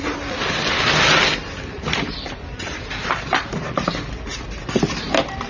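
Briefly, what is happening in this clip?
Cardboard box and polystyrene foam packing handled as a printer is worked out of its box.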